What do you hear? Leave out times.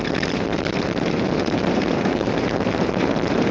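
Cabin noise of a jet airliner landing: a steady roar of engines and airflow.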